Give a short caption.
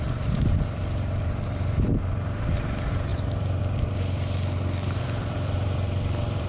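A steady low motor hum.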